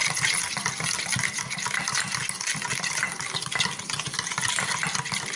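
A metal spoon beating coffee powder, sugar and hot water in a stainless steel bowl, with a rapid wet swishing and clinking against the bowl as the mixture is whipped toward dalgona cream.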